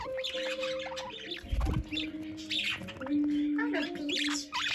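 Budgerigars chirping and chattering in quick, short high notes. A dull low thump about one and a half seconds in.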